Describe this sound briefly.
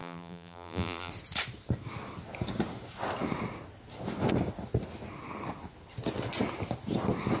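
Boston Terrier playing with a plastic claw hair clip: repeated noisy breaths and snuffles from the short-nosed dog, broken by several sharp clicks and taps as the clip and paws hit the couch.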